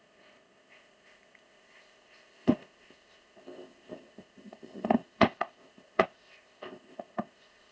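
Close-up handling noise: quiet for a couple of seconds, then a scatter of sharp clicks and taps, a few of them much louder, as hands and hair move right against the phone's microphone.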